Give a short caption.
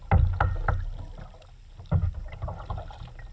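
Kayak paddle strokes in water.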